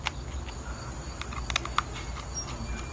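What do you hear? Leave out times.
Small screwdriver loosening the screws that hold a 2.5-inch laptop hard drive in its metal mounting bracket: faint, irregular clicks and ticks of the tip against the screw heads and bracket. A faint steady high whine and a low hum run underneath.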